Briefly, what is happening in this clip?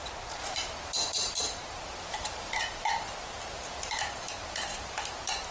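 Metal spoon scraping and clinking against the inside of a tin can as thick condensed milk is scraped out, in irregular short runs of strokes.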